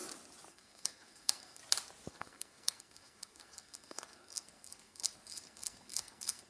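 Precision screwdriver turning a long screw out of a small plastic dynamo flashlight housing: faint, irregular small clicks and scrapes.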